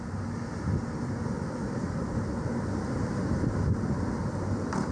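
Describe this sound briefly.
Wind buffeting the microphone: a steady rushing noise with irregular low rumbling gusts.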